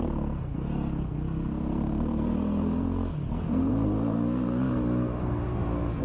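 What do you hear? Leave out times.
Trail motorcycle engine under way, revving up and falling back again and again, with brief breaks in the sound as the rider shifts gears.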